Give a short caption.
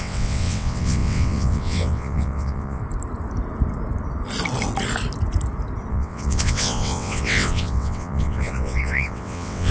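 Mute swans and cygnets feeding with their bills underwater in the shallows: irregular splashing, sloshing and clicking of water and bills, over a steady low rumble.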